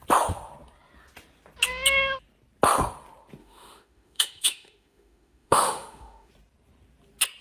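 Ginger kitten meowing once, short, about one and a half seconds in, among three sharp pops spaced a few seconds apart and a few faint clicks.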